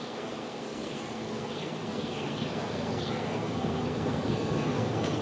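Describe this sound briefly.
Outdoor ambience: scattered short bird or insect chirps over a low rumble that grows steadily louder.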